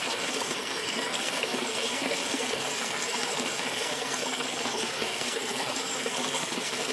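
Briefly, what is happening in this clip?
Shallow stream flowing over stones, a steady trickling rush of water.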